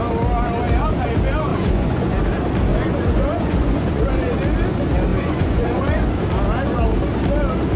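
Loud, steady engine drone of a light jump plane heard inside its cabin, with indistinct voices rising and falling over it.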